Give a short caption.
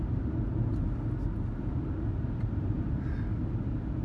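Steady low rumble of a car cruising at highway speed: tyre and road noise heard from inside the cabin.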